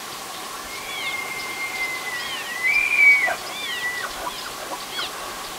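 Bull elk bugling: a long high whistle held for about two and a half seconds, rising a little before it breaks off with a sharp drop in pitch. Short high chirping calls sound around it.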